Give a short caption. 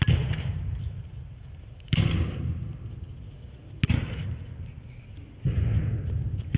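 A soccer ball being kicked and passed back and forth on artificial turf in a large indoor hall.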